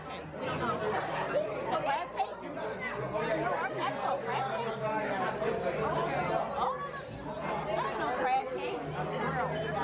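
Restaurant dining-room chatter: many voices talking at once at a steady level, with no single voice standing out.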